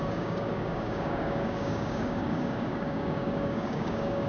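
Sonny's tunnel car wash at work around the car, heard from inside the cabin: water spraying over the car and wash brushes running, a steady wash of noise with a constant mid-pitched hum from the machinery.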